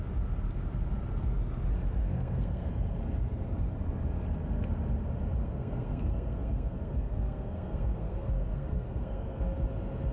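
Road and engine noise heard inside a moving car: a steady low rumble, with a faint steady hum coming in about halfway through and sinking slightly in pitch.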